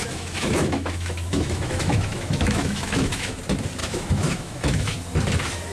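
Doppelmayr D-Line gondola cabin running through the station, heard from inside the cabin: a steady low hum with irregular rattles and clacks.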